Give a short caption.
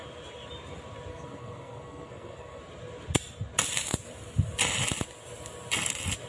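Stick (arc) welder tack-welding a steel sprocket to its hub.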